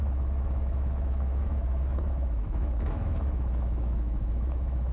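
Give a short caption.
2022 Kawasaki KLR650's single-cylinder engine running under way on a gravel road, its pitch shifting a few times as the throttle changes.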